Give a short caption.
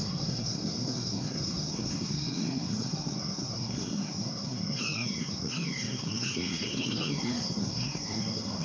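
A steady, high-pitched chorus of insects such as crickets. Birds give scattered short, falling chirps over it.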